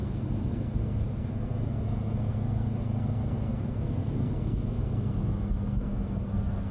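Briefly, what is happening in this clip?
Pickup truck driving along a rural road, heard from inside the cab: a steady rush of road and wind noise.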